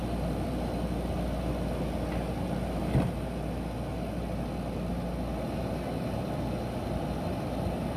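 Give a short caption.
JCB 3DX backhoe loader's diesel engine running steadily while the backhoe works, with a few sharp knocks of the bucket on brick and concrete rubble.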